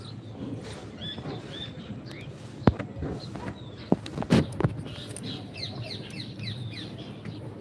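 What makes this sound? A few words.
bird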